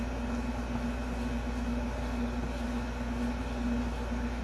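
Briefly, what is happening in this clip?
A steady low hum with an even hiss, unchanging throughout, like a fan, appliance or electrical hum in the room.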